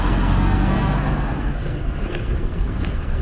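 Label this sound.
bus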